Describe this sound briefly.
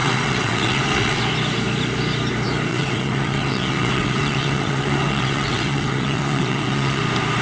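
Kaset Pattana rice combine harvester running steadily while cutting and threshing rice, its engine giving a constant drone with a steady hum of machinery.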